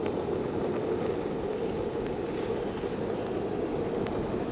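Skateboard wheels rolling fast down an asphalt road, a loud steady rumble with a few faint ticks from cracks and grit in the surface.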